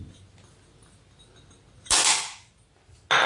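A faint patter of biscuit crumbs tipped from a bowl into a pan of liquid, then two sharp knocks a little over a second apart as a glass bowl and a wooden spoon are put down on a granite worktop and against a stainless steel pan; the second knock is the louder and rings briefly.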